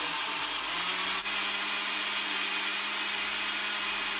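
Blender running steadily, blending a smoothie. A steady motor hum sits under the churning noise and settles in about a second in.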